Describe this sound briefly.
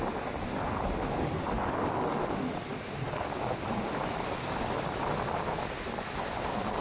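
Gusting wind and rough storm surf at the shore.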